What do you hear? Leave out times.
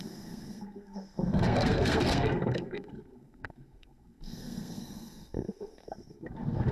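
Scuba regulator breathing underwater: a short hiss of inhalation through the demand valve.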